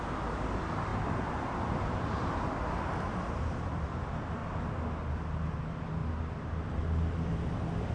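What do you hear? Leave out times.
Street traffic.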